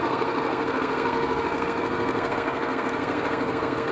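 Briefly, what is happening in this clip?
Minitractor engine running steadily under load as it tows a homemade drag across the field, its pitch holding constant with no change in speed.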